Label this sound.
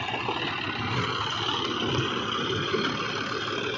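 tractor engine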